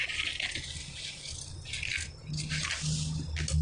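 Tailoring scissors cutting cloth along a paper pattern: a series of short, crisp snips at an uneven pace with brief pauses between strokes.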